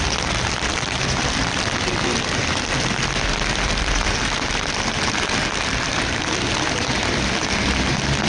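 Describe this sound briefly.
Steady rain falling, an even hiss dotted with many small drop ticks.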